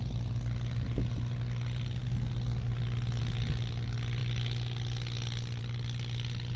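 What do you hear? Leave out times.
Engine of a homemade tracked soil carrier running steadily as it drives up loaded.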